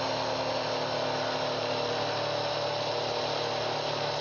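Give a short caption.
Corded jigsaw running steadily as its blade cuts through a countertop along the sink cutout line, a low motor hum under the blade's buzz.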